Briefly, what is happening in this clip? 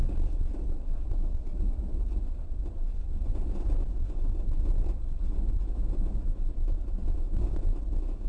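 Osaka New Tram 100A-series rubber-tyred people-mover running along its concrete guideway, a loud steady rumble heard from the front of the car, the recording breaking up into distortion.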